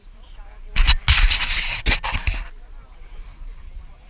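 Paintball markers firing close by: a few sharp pops about a second in, then a hiss of air lasting about a second and a half with more pops inside it. Faint chatter from the waiting group runs underneath.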